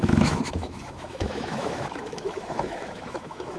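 Double-bladed kayak paddle strokes, water trickling and splashing off the blades. A few knocks and rubbing sounds near the start, then a steady water wash.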